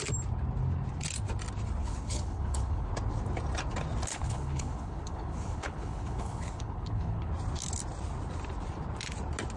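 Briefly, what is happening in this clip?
Metal tools and parts being handled.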